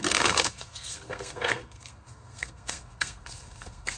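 A deck of oracle cards being shuffled: a dense, fast flutter of cards just after the start, then scattered sharp clicks and flicks of cards for the rest of the time.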